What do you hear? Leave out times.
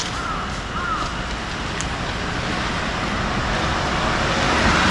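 A motor vehicle passing close on a city street.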